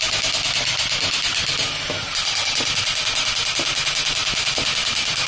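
Two battery-operated crawling soldier toys, a Batman and a Spider-Man figure with rifles, running at once: a fast, even rattle of about seven clicks a second that eases off briefly about one and a half seconds in.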